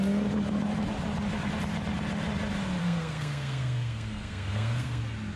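Land Rover Defender 90's engine revving hard as it ploughs through deep mud ruts, held high and then easing off about two and a half seconds in, with a couple of short throttle blips near the end. Mud and water are splashing against the wheels and body.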